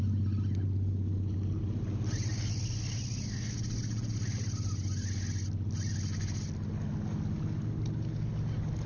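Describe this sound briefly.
A motorboat engine droning steadily.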